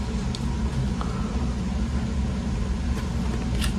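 A few faint ticks of baseball cards being slid one by one to the back of a hand-held stack, over a steady low hum.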